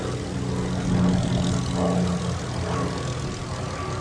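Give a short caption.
Rolls-Royce Merlin V12 of a Hispano Buchon on a low pass.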